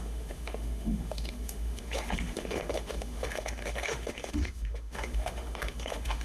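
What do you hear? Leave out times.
Close-miked chewing of spicy tteokbokki rice cakes.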